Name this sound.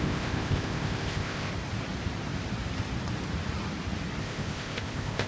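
waterfall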